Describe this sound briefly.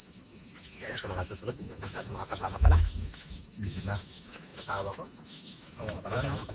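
Loud, steady insect chorus: a continuous high, rapidly pulsing buzz.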